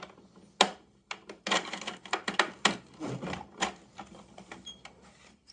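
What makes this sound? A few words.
toy truck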